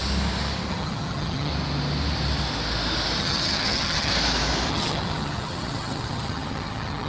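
Road traffic passing below: car engines rumbling and tyres hissing on the road, with one car swelling past about halfway through and the sound easing off near the end.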